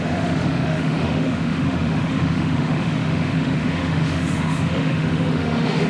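Steady low machine hum filling an aquarium viewing hall, with faint voices near the end.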